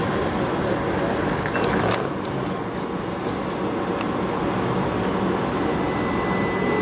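Southern Class 377 Electrostar electric train at the platform, its running noise steady, then starting to pull away near the end with a high, steady electric traction whine setting in about six seconds in.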